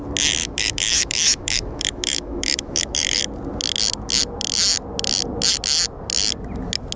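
Fly reel's ratchet buzzing as a hooked carp pulls line off the spool, in many irregular short spurts with brief gaps between them.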